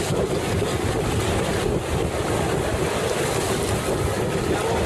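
Steady wind buffeting the microphone over the wash and splash of choppy water around a boat under way.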